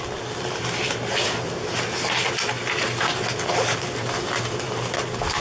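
The protective paper cover and stiff canvas of a diamond-painting kit rustling and crackling as they are handled and unrolled, with many sharp crinkles from about a second in.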